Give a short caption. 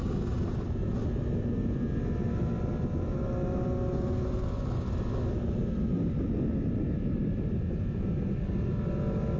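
Motorcycle engine heard from on board the rider's own bike, rising in pitch several times as it accelerates up through the gears, over heavy wind rush on the microphone.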